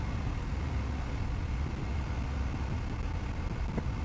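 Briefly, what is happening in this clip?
Steady low rumble of tyres and engine heard inside a car's cabin while driving.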